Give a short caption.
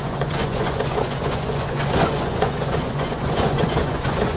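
Ride-on miniature train running along its track: a steady low hum with rattling and clattering from the wheels and cars on the rails.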